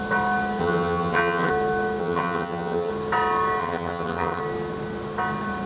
Kapela, Nova Gorica, Slovenija - Zvonenje
Church bell ringing.
Nova Gorica, Slovenia, June 2017